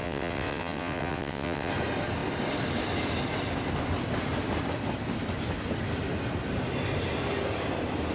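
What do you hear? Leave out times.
Double-stack intermodal container well cars of a freight train rolling steadily past, their wheels clattering over the rails with a clickety-clack and a faint, wavering wheel squeal at times.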